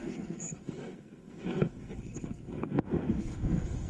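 Fishing gear being handled in a small boat: scattered light knocks and rustles, with one sharp click about three seconds in.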